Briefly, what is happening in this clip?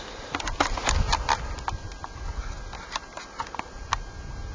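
Bare feet walking on gravelly desert ground.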